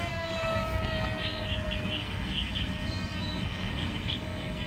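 Whine of a 90mm electric ducted fan RC jet (a Freewing F-15 model) flying overhead on its landing approach. The pitch sags slightly, fades about two seconds in, and comes back near the end as the jet circles.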